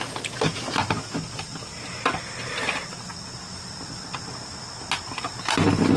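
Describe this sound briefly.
A plastic pry tool working at the seam of a small plastic cassette player's case, with hands handling the player.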